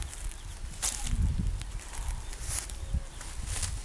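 A Great Dane wading in shallow creek water, with a few soft, brief sloshes over a low, uneven rumble.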